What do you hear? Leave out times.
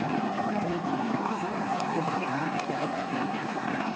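An engine idling at a steady pitch.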